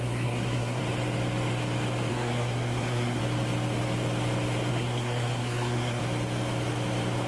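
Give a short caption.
Light aircraft's engine and propeller droning steadily, heard from inside the cabin: a loud, even low hum with overtones.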